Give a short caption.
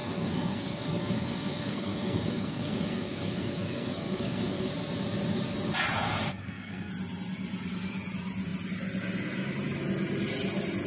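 CNC metal spinning machine forming a sheet-metal fan impeller shroud: a steady low hum from the running spindle.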